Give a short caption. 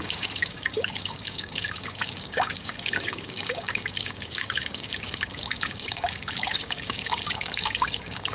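Water from a small rock cascade trickling and splashing into a garden pond, with many separate drips falling on the water surface.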